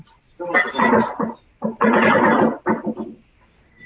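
Indistinct talking in two short bursts, words not made out, over a video call.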